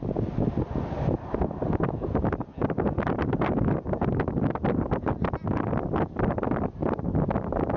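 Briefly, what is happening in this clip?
Wind buffeting the microphone, loud and gusty, in rapid irregular bursts.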